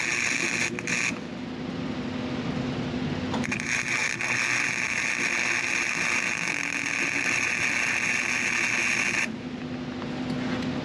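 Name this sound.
welder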